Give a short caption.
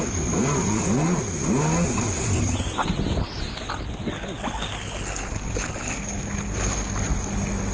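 Jet ski engine running hard through rough water and wind beside a ship's hull, with loud rushing spray.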